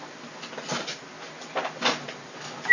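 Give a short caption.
A few soft knocks and rustles of things being handled.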